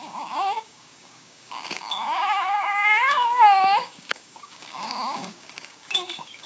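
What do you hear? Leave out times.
Young infant cooing and squealing.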